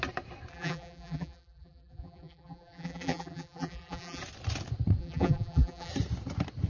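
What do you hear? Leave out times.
A toy figure's packaging being opened by hand: irregular rustling, crinkling and tearing of wrapping, with small knocks as the box and pieces are handled.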